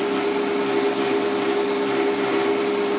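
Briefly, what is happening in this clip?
Small portable electric pressure washer running steadily, its motor-pump humming at one fixed pitch with a hiss of spray as water is jetted onto the coil of a split AC indoor unit.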